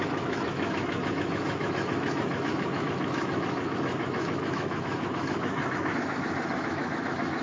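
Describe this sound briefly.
Tractor diesel engine running steadily, driving a mustard-seed oil expeller through a shaft, with a fast, even beat.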